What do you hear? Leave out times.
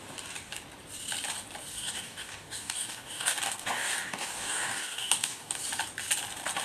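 Hand squeezing and crushing wet para (paradichlorobenzene) crystals in a bowl: a dense, continuous crunching and crackling of the granules grinding against each other.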